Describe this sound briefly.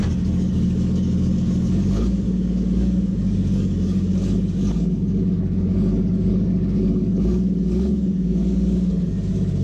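Old Willys truck engine running steadily, heard from inside the cab. Its exhaust goes through a header with no muffler.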